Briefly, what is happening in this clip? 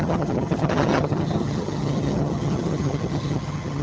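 Motorcycle engine running steadily while riding in traffic, with wind rushing over the microphone.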